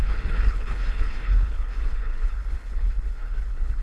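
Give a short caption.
Wind buffeting a moving camera's microphone during a downhill run on a groomed ski slope, a steady low rumble, with the even scraping hiss of edges sliding over packed snow.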